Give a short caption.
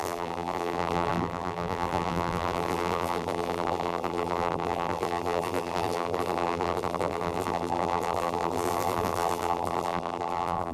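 Express train hauled by a WAP-4 electric locomotive passing close at speed, its long rake of coaches going by with wheels clattering steadily over the rail joints.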